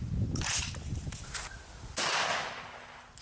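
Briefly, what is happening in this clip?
Gunshots: the fading echo of one shot.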